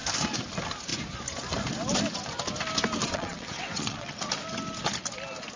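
Many sharp, overlapping clacks and knocks of rattan weapons striking shields and armor in an armored melee, with shouting voices over them.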